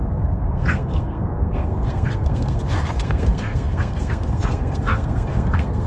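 Rottweiler giving short, repeated whimpers and yips in excited play, over a steady low rumble.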